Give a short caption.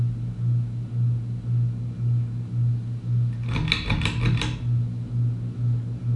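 SMC DC42 42-inch ceiling fan running.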